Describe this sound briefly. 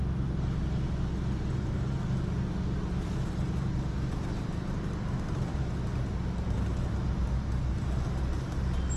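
Street traffic on a busy city road.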